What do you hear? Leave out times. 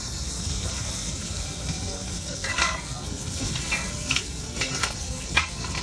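Steak frying in butter and oil in a cast-iron pan, a steady sizzle.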